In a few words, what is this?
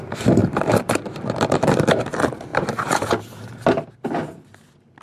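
plastic wrap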